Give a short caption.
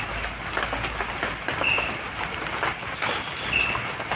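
Night forest insect chorus.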